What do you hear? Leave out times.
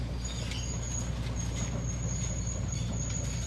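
Heavy truck engine running at a steady low pitch, with a thin high-pitched squeal over it that comes and goes.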